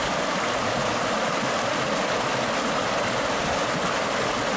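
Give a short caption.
Shallow river rushing steadily over a stony riffle.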